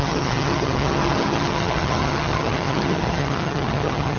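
Subaru Impreza WRX STi's turbocharged flat-four boxer engine idling steadily, an even low hum with no revving.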